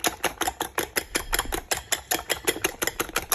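Eggs being beaten with a fork in a glass bowl, the fork clicking against the glass in a fast, even rhythm of about eight to nine strokes a second.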